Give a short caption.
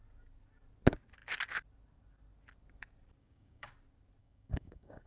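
Handling noise.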